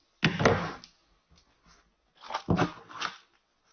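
Two sudden thunks, about half a second in and about two and a half seconds in, with scraping and crunching of dry dirt, as a long level is set across the rim of a black plastic septic tank and a man kneels at the hole's edge.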